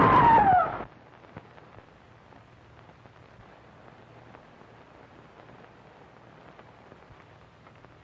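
Loud rifle volley from a firing squad with a shout over it, cutting off sharply about half a second in. After it, only the faint steady hiss and crackle of an old film soundtrack.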